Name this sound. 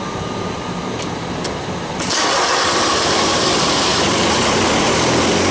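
diesel engine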